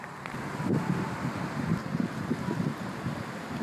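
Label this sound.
wind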